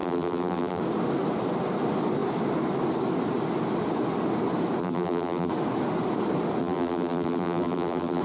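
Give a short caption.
Steady rush of fast river water running over rocks.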